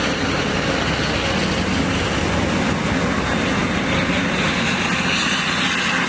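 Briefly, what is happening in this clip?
Heavy diesel machinery running steadily, with a constant engine hum.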